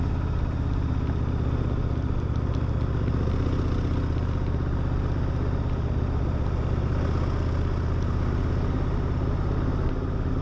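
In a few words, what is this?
motorcycle engine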